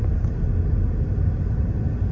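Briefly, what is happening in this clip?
Steady low rumble of road traffic on a city street, with a few faint clicks.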